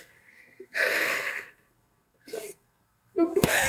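Short breathy, gasp-like bursts of voice with quiet gaps between them, then near the end a loud yell that holds one long note, slowly falling in pitch.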